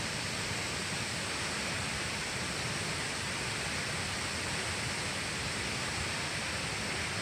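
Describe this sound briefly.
High-volume waterfall, several streams plunging into a churning pool.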